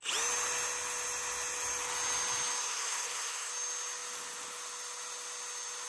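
Power drill spinning a small pipe-cleaner brush down a coolant water jacket in a Toyota 2JZ engine block, scouring out coolant residue and dust. The drill starts about half a second in, runs with a steady whine for about six seconds, and stops suddenly.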